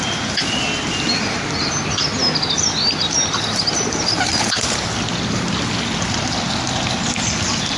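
Outdoor bird sounds: a run of high, quick chirps near the middle, and a few short sharp calls or clicks, the loudest about four and a half seconds in, over a steady low background rumble.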